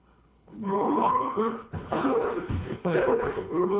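A man coughing hard after gulping down a spicy homemade drink of hot sauce and steak sauce. The coughing comes in three rough bouts of about a second each, starting about a second in.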